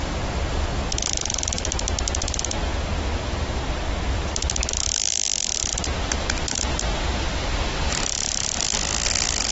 Morasko nature reserve - branch slide
branch of a fallen tree pressed against other tree. nice crackles when the three is moved by wind. (roland r-07 internal mics)
Suchy Las, Poland, 2 September